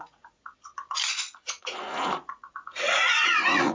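Beatboxing mouth sounds: a run of short clicks and pops, then near the end a loud, buzzing raspberry blown through the lips.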